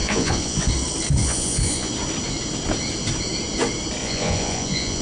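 Steady high-pitched chorus of insects, with a higher buzz that swells and then cuts off about two seconds in. A few soft low knocks come through, the clearest about one and a half seconds in.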